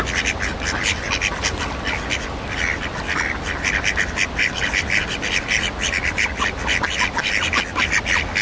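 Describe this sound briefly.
Ducks quacking in quick, overlapping runs of calls.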